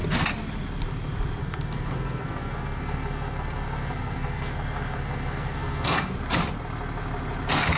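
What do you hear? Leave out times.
Tow truck engine running steadily.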